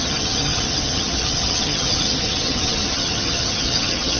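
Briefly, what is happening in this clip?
Steady, unchanging hiss with a faint hum underneath: background noise.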